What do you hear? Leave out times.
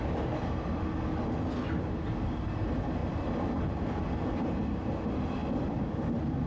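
Running noise heard inside a JR 115 series electric train car at speed.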